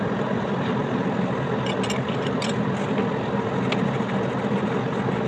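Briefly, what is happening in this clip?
Coloured pencil shading on paper over a steady background hum.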